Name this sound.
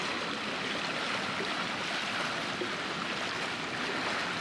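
waves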